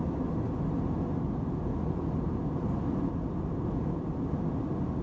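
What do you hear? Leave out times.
Steady, loud low rumble of an Airbus A321-231 airliner's cabin, heard from a window seat beside the wing: the IAE V2500 turbofan engines running at climb power after takeoff, with airflow noise.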